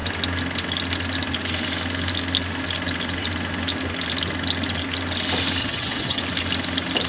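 Chicken kebabs shallow-frying in hot oil in a kadhai: a steady sizzle full of quick crackles. The sizzle grows brighter and louder about five seconds in, as another kebab goes into the oil. A steady low hum runs underneath.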